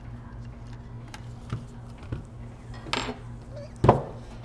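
Metal tweezers and parts clinking on a bench, with a clatter about three seconds in and a louder metal knock with a short ring about four seconds in, as the separated halves of an iPhone XS logic board are lifted off a heated holder and metal fixtures are set down. A steady low hum runs underneath.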